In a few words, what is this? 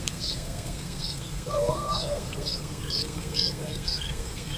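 bird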